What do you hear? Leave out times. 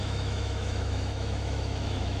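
Heavy diesel truck engines working hard up a steep climb, among them a laden Isuzu dump truck.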